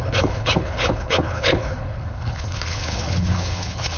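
Bee smoker's bellows pumped in a quick series of breathy puffs, about three a second, to get the burlap and pine-needle fuel smoking. The puffing stops about two seconds in, leaving a steady low hum.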